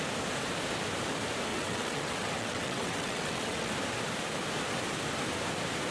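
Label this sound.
river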